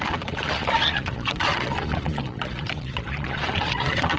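A wet fishing net being hauled by hand aboard a small wooden outrigger canoe, making irregular splashing, dripping and rustling sounds, with water sloshing at the hull.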